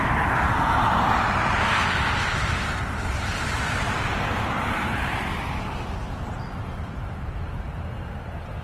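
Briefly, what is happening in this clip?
Airbus A320's twin CFM56 turbofan engines at takeoff thrust: a broad, continuous roar with sweeping whooshes as the jet rolls down the runway, lifts off and climbs away.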